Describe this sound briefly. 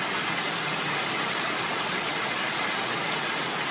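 Shallow stream water flowing and rippling over rocks, a steady even rushing.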